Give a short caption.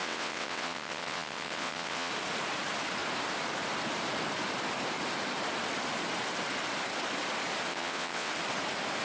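Ocean surf: a steady, even rush of breaking waves, with no single wave crash standing out.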